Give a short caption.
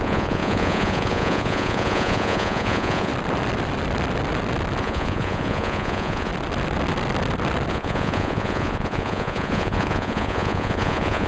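Car travelling at speed on a highway.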